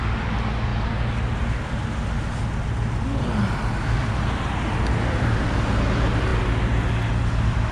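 Road traffic noise: a steady rumble of cars going by on a busy road, one car swelling past about halfway through.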